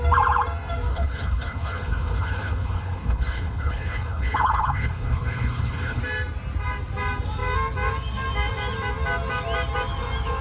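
Heavy street traffic with many car horns honking over a low rumble of engines. Two short, fast-warbling police siren blasts sound about half a second in and again about four and a half seconds in.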